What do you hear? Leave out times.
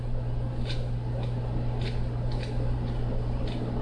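Light, irregular ticks of a knife blade knocking against a small plastic cup as liquid is stirred, over a steady low hum.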